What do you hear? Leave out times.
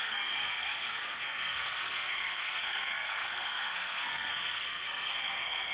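Motor and gears of a Bachmann Class 37 model diesel locomotive running steadily along the track, a noisy-running model.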